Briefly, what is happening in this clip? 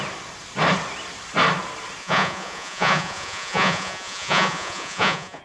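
Steam locomotive exhaust chuffing from a B&O S-1 2-10-2 helper engine getting under way.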